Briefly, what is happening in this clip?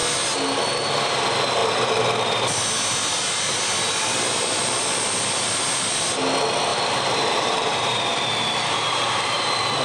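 Large abrasive cut-off wheel running loud and steady while a motorcycle's third-gear pinion is pressed against its side. Four spells of harsh, high grinding hiss come as the gear's worn face is ground flat; the face had been cut away, making the third gear slip out. The machine's pitch falls slowly after each spell.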